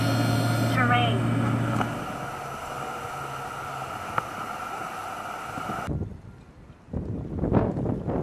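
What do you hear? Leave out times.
Steady cabin drone of a twin-engine propeller aircraft in flight.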